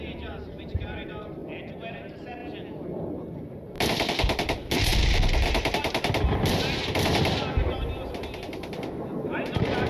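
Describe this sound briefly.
Weapons detonating on a bombing range in rapid strings of sharp blasts with a deep rumble.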